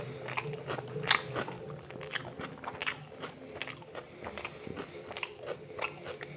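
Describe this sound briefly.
Close-miked chewing and biting of crunchy food.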